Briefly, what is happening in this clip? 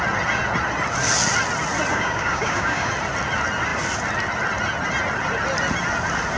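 A large flock of geese in flight, calling continuously: a dense, steady din of many overlapping honks.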